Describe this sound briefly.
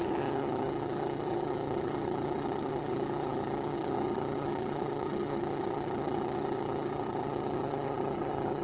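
Steady machine hum with several fixed tones, typical of the fan moving air through a filter test rig during a photometer leak scan.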